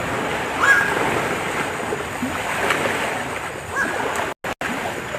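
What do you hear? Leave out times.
Steady wash of lake waves and wind.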